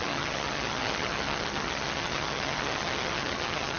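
Steady, even static hiss across all pitches, loud and unchanging: a glitch in the old videotape recording that replaces the rink sound.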